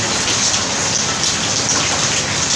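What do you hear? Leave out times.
Rain falling: a steady patter with many scattered sharp ticks of drops landing on wet surfaces.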